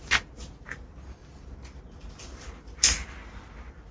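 A few short clicks and knocks of tools and wire being handled during bonsai wiring, the loudest a sharp click about three seconds in.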